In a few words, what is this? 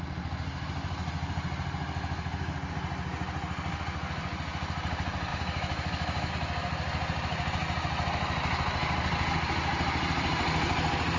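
power tiller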